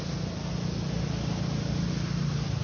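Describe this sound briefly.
Steady outdoor ambience.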